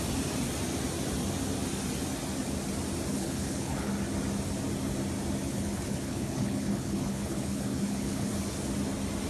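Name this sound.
spray gun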